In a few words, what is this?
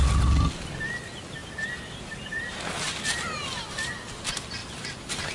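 lion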